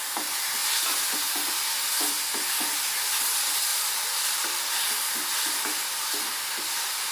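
Onions and ginger-garlic paste sizzling in hot oil in a metal kadai, with a steady hiss. A metal spoon stirs them, scraping and knocking against the pan in short irregular strokes.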